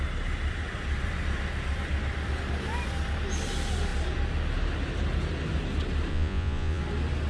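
Steady city-street background noise: traffic with a constant low rumble.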